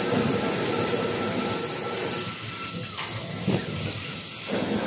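Automatic toilet-roll and kitchen-towel wrapping machine running: a steady din of moving parts with a strong high hiss and a thin steady tone. The lower clatter eases for a second or two in the middle.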